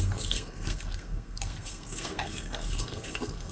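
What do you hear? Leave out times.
Groenendael Belgian Shepherd eating moist chicken, egg and organ meat from a stainless steel bowl: irregular wet chewing and licking, with short clicks of muzzle and teeth against the metal.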